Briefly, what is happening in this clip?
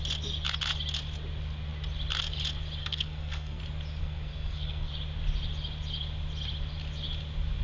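Outdoor ambience: a steady high-pitched chirring with scattered short chirps or clicks, over a low steady hum.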